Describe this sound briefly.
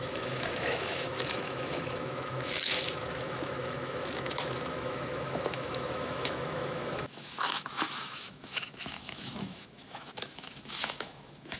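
Plastic film being torn and crinkled off an instant cup ramen, with sharp clicks of the cup being handled, and the paper lid being peeled back.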